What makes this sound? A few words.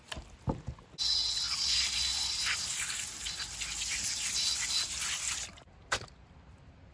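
running water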